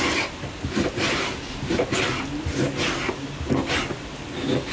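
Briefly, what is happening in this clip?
Kitchen knife cutting through an orange on a plastic cutting board.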